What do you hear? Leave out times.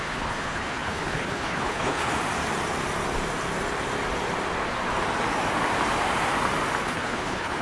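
Street traffic: a steady wash of passing cars.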